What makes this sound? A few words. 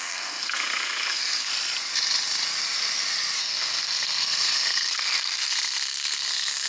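dirt bike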